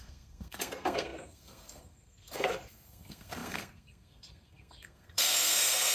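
Timber being handled on sawhorses: a few short knocks and scrapes of wood being moved and set down. About five and a half seconds in, a loud, steady rushing hiss starts abruptly, runs for about a second and a half, and cuts off suddenly.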